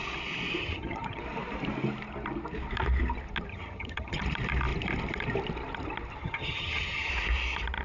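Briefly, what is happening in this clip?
Scuba diver's regulator breathing underwater.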